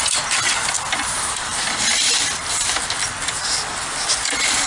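Rubbing and scattered sharp clicks as a sewer inspection camera's push cable is worked by hand into a cleanout, trying to push the camera head past a break in the pipe. The clicks come in a quick cluster at first, then thin out, with a few more about four and a half seconds in.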